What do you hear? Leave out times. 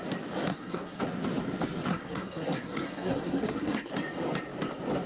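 Steam locomotive working hard as it approaches with a dense exhaust rush.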